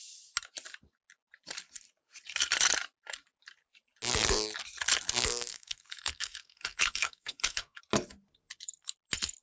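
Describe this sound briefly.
Hands handling hard plastic: a snack canister and a small plastic toy train engine, giving scattered clicks, taps and rustles.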